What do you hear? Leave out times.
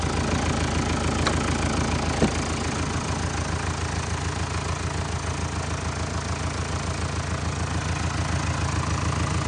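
Mitsubishi Canter truck's engine idling steadily.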